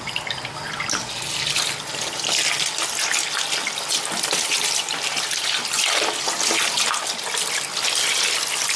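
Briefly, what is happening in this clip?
Kitchen mixer tap running hard into a sink, the water splashing onto a cloth held under the stream.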